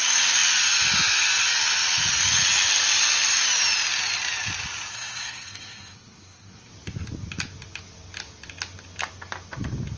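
Electric angle grinder running with a rubber flip-flop disc on its spindle while the disc's edge is rubbed round, then switched off about three seconds in, its whine falling as it spins down. After that, a string of light clicks and knocks as the locking nut is undone and the disc handled.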